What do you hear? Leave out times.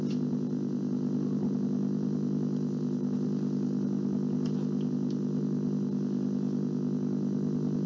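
A loud, steady low hum made of several stacked tones, unchanging throughout, like an engine idling.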